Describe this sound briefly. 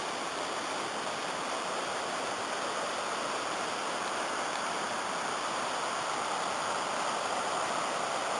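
River in spate after heavy rain, rushing over boulders and rapids in a continuous roar of white water. It grows steadily louder as the rapids get closer.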